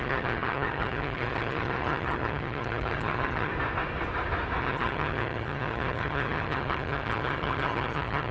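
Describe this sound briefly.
Freight cars of two trains rolling past at once, empty coal hoppers and autorack cars: a steady rumble and rattle of steel wheels on rail.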